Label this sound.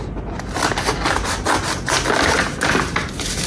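paper envelope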